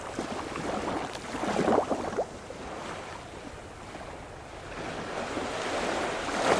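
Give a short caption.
Small waves washing up on a beach.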